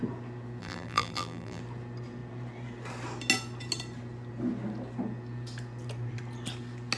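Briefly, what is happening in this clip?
Metal spoon clinking and scraping against a glass serving bowl while scooping soup and noodles: a handful of sharp clinks spread out irregularly.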